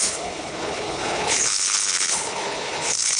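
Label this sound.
MIG welder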